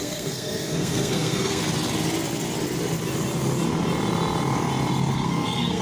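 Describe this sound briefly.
Many small motorcycles passing close by in a continuous stream, engines running and revving.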